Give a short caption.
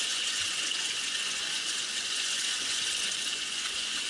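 Mountain stream running over rocks: a steady rush of flowing water close by.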